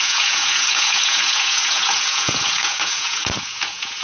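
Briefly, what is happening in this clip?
Green chillies sizzling in hot oil in a steel kadai with mustard seeds, peanuts and chana dal.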